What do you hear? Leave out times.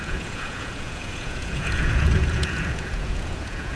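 Bicycle rolling along an asphalt path: a low rumble of tyres and wind on the bike-mounted camera's microphone, with a few faint ticks.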